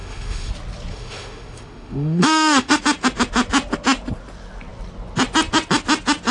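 Loud duck quacking: a long drawn-out call about two seconds in, then two quick runs of about eight quacks each.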